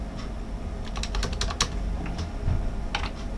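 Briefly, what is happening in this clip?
Typing on a computer keyboard: two short runs of keystrokes as a search term is entered.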